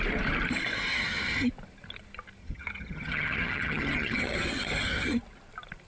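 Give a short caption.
Scuba diver breathing through a regulator underwater.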